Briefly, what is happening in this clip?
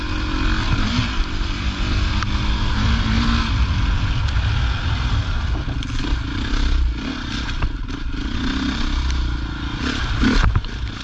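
Enduro motorcycle engine revving up and down again and again as it is ridden along a rough dirt trail, with occasional knocks and rattles from the bike over the ground.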